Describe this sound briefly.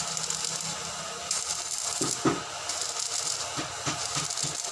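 Stick welding arc crackling and sizzling steadily as an electrode burns against the workpiece.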